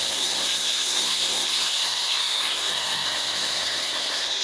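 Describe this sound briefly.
Abrasive cut-off chop saw cutting through steel exhaust pipe: a loud grinding hiss under a high motor whine that wavers slowly in pitch.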